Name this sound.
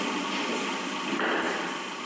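table tennis ball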